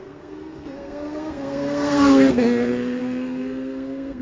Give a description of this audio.
Gold Cup 2020 ... 600 evens qualifying ... dpas bag MixPre3 ... Memorial out ... red-flagged ...